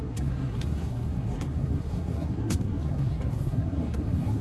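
Steady low hum of a car heard from inside its cabin, with a few faint clicks.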